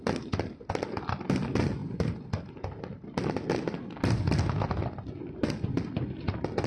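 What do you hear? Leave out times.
Aerial fireworks display: a rapid barrage of shell bursts and crackling reports.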